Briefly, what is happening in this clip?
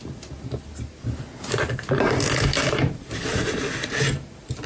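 Hands working the plastic packaging of a Magic Mixies Pixlings potion-bottle toy.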